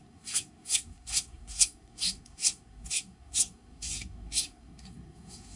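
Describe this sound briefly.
Microphone packaging being handled and opened by hand.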